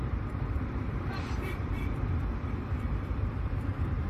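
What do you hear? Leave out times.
Steady engine and road rumble heard from inside the cabin of a vehicle driving along a mountain road. Short knocks come through now and then, several times.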